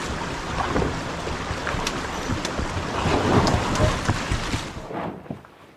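Water splashing and sloshing as people wade through a shallow creek, dragging a loaded canoe over sticks. Wind rumbles on the microphone, and there are scattered knocks of the hull and branches. It cuts off about five seconds in, leaving faint footsteps on gravel.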